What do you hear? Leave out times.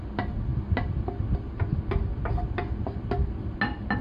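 Wooden spatula scraping and tapping fried rice out of a frying pan onto a plate: a string of light, irregular clicks and knocks.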